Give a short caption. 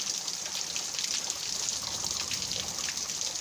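Heavy rain falling steadily: a dense hiss full of small drop hits.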